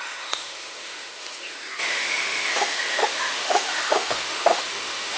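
Chickens clucking: a string of short clucks in the second half, after a drawn-out falling call, over a steady outdoor background hiss.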